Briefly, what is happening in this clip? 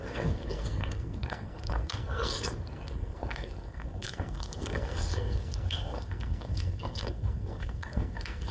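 Close-miked chewing of curry-soaked roti and mutton, with irregular wet smacks and mouth clicks.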